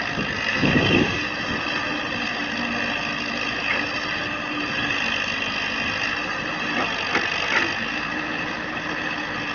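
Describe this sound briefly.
Tracked excavator's diesel engine running steadily.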